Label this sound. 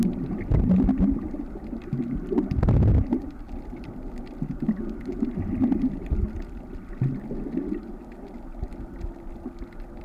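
underwater water noise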